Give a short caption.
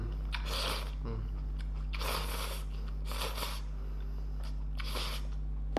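A person slurping instant noodles from a bowl.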